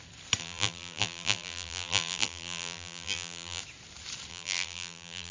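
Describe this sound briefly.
A meat cleaver chopping into a thin wooden stick.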